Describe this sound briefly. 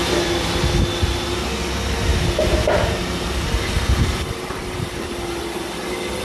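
iRobot Roomba i7 robot vacuum running on a tiled floor.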